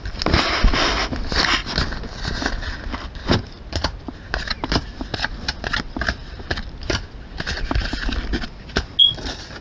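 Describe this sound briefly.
Yu-Gi-Oh! trading cards being handled and flipped through, many small flicks and taps of card against card.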